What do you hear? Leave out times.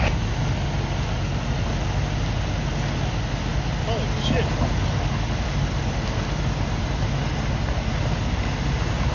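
Land Rover Discovery 5 engine running low and steady as the SUV creeps down a steep dirt hill in first gear (D1), at about 8 to 9 km/h.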